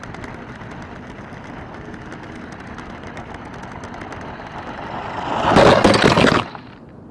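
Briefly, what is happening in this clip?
WPL D12 radio-controlled kei truck driving over gravel: its electric drive and tyres on loose stones rise and fall as it moves around.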